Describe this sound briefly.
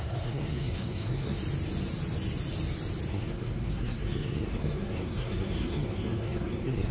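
Steady high-pitched chorus of insects droning without a break, over a faint low rumble.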